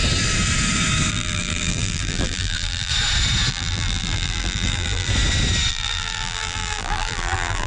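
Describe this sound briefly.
Zip-line trolley pulleys running along the steel cable.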